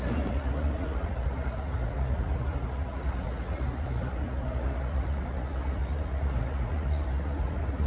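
Steady low rumble of background noise with a constant low hum, and one short click near the end.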